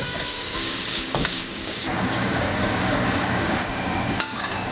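Diced chicken and button mushrooms sizzling in a hot wok as they are stir-fried, with a few spatula strokes against the pan. The sizzle cuts off abruptly about two seconds in, leaving a lower steady hum with a few light clicks.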